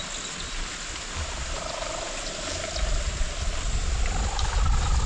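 A cow mooing faintly in one long drawn-out call, over a low rumble of wind on the microphone that grows louder in the second half.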